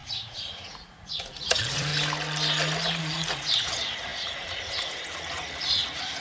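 Water pouring from a plastic jug into a plastic cup set in a tractor's filler neck, a steady trickling and splashing as the cooling system is topped up.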